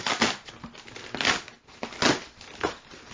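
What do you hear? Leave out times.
Corrugated cardboard shipping box torn open roughly by hand.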